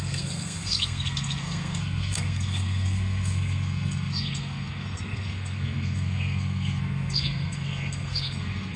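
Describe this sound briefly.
Small birds chirping repeatedly over a steady low hum.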